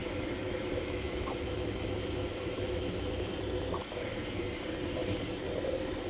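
Bambu Lab A1 3D printer running a print: a steady mechanical hum from its stepper motors and fans, with a few faint clicks.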